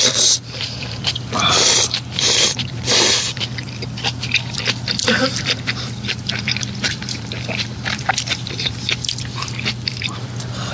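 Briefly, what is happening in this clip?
Ramen noodles being slurped and chewed close up against a binaural ASMR microphone.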